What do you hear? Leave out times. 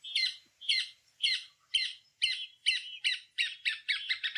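Caatinga cacholote (casaca-de-couro) singing.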